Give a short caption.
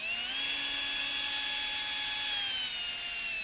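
Axial 27-turn brushed 540 electric motor spinning free in the hand on a bench test, its whine rising and falling with the throttle. It gives a few short spin-ups and a brief blip.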